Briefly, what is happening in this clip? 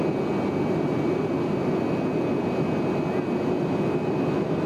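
ATR 72 turboprop engine and propeller droning steadily in cruise, heard from inside the passenger cabin, with a steady high whine over the low drone.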